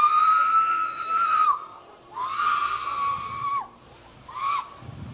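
A woman screaming: two long, high-pitched screams of nearly two seconds each, sliding up at the start and down at the end, then a short yelp near the end.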